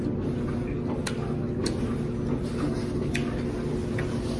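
Mouth noises of chewing a crisp tostada: a few sharp separate crunches and clicks over a steady low hum.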